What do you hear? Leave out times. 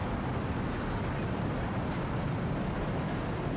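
Loaded oil-train tank cars rolling slowly past, with a steady, unbroken noise of steel wheels on the rails.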